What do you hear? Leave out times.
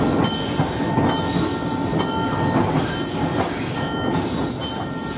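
Train cars rolling along the track: a steady rumble with frequent clicks from the wheels over the rails, and high steady wheel-squeal tones coming and going.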